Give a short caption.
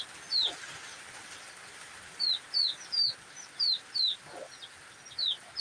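A bird peeping.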